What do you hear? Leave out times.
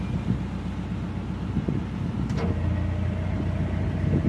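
Narrowboat diesel engine running steadily at low revs.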